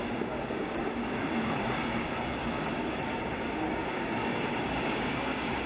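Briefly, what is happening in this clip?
Red DB Regio double-deck passenger coaches rolling past close by: a steady rumble of wheels on rail that holds at one level throughout.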